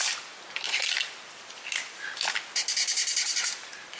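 A felt-tip marker writing on a paper sticky note, a quick run of short strokes, about ten a second, in the second half, after a few soft paper rustles as the note and bill are handled.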